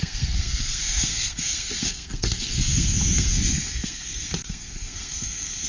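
BMX bike riding concrete skatepark ramps: the tyres' rolling rumble swells twice, about half a second in and again around two and a half to three and a half seconds in, with scattered sharp knocks from the bike on the concrete and a steady hiss throughout.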